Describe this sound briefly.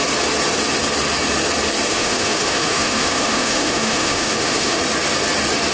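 Water spraying hard from a Kohler Ajuste 3-in-1 handheld shower head with its flow restrictor removed, hitting the tile walls of the shower in a steady rush.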